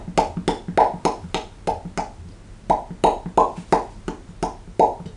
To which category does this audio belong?
Sound effects > Human sounds and actions